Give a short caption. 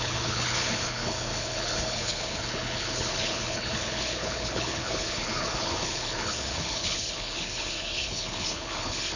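JK-2 multi-function electric vacuum cleaner switched on and running steadily with a constant whine and rushing suction, its narrow crevice tip rubbing along the inside of a washing machine tub.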